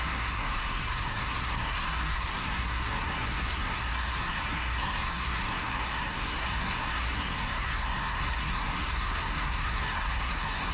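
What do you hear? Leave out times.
Helicopter cabin noise in steady flight: the engine and main rotor drone on evenly, with a low, rapid rotor beat underneath and a steady whine on top.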